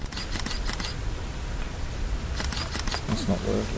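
Camera shutters clicking in short runs: about four clicks in the first second, then a few more near the three-second mark.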